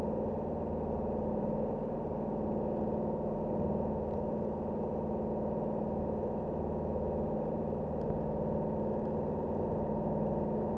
Newport, RI, USA - Boat Sounds
Motor sound from a taxi boat.
Recorded with a contact mic.